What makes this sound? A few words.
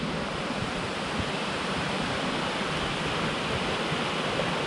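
creek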